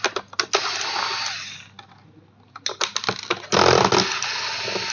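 Cordless electric screwdriver backing screws out of a robot vacuum's plastic bottom cover: its motor whirs in short runs amid clicks and taps of the bit and screws on the plastic. The loudest run comes about three and a half seconds in.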